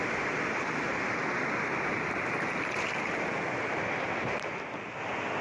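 Steady rushing of shallow water lapping around a wading puppy. A few faint ticks come a little past the middle, and one sharp click comes about four and a half seconds in.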